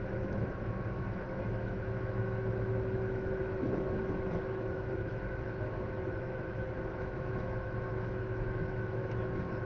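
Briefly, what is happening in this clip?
Tobu 10030 series electric train running, heard from inside the carriage: a steady rumble of wheels on rail with several steady whining tones.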